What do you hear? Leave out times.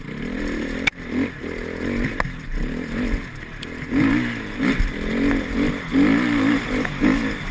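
Enduro motorcycle engine revving up and easing off over and over as the bike is ridden along a rough, snowy trail, heard from a helmet-mounted camera. Occasional sharp knocks and rattles come from the bike over bumps.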